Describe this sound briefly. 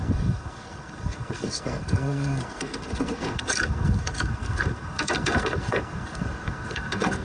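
Plastic clips, connectors and trim around a car's radiator and fan shroud being handled and pressed into place: a series of sharp clicks and knocks with handling rumble.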